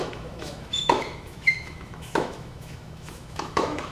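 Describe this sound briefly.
Tennis ball struck by rackets and bouncing on a hard court during a doubles rally.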